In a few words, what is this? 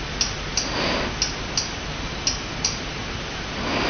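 computer mouse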